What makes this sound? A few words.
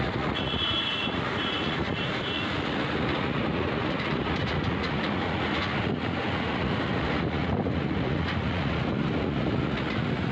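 truck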